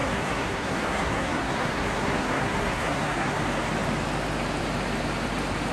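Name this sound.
rain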